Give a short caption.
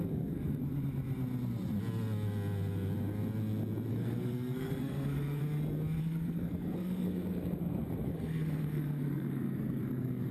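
Racing kart engine, heard onboard, running hard round a lap.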